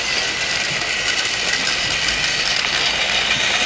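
Toy train running along its track: a steady whirring with a few faint clicks.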